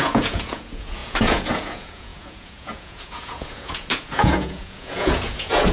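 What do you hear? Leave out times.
A new sheet-metal rear valance panel being slid and lifted out of its cardboard box.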